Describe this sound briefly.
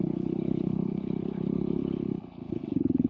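Off-road dirt bike engine running under way on a trail.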